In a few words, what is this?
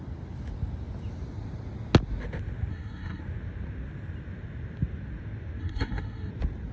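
clicks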